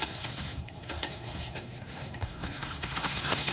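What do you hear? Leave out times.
Wire whisk beating yogurt, gram flour and water into a thin batter in a stainless steel saucepan: quick, continuous clinking and scraping of the wires against the metal pan.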